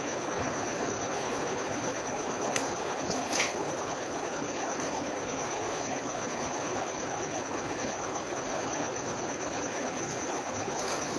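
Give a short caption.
Insects trilling: one steady, high-pitched trill over an even background hiss, with a few light clicks scattered through.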